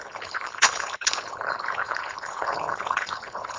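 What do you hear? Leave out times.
Metal ladle stirring a watery curry in a large aluminium pot: faint liquid sloshing with a few sharp clinks of the ladle against the pot.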